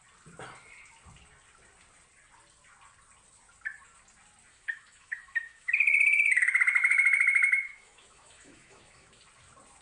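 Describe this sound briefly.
Yellow-vented bulbul singing.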